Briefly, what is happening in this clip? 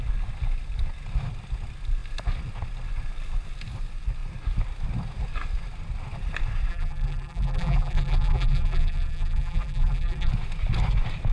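Mountain bike descending a dirt singletrack: a steady low rush of wind and tyre noise on the riding camera's microphone, broken by frequent short rattles and knocks as the bike goes over bumps.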